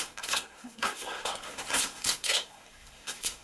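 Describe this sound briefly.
Irregular sharp taps, clinks and knocks of tools and cans being handled on a sheet-metal pontoon top, with short bits of scraping in between.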